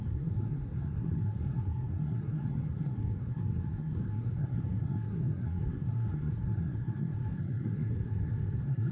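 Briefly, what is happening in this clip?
Cabin noise inside a Boeing 787-10 climbing after takeoff: a steady low rumble of engines and airflow, with a faint steady whine above it.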